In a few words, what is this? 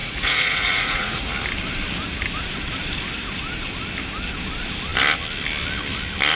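siren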